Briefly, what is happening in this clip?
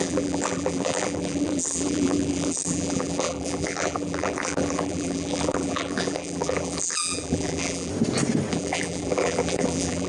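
Puppies playing and chewing on toys: frequent clicks and taps from teeth and claws on rubber and tile.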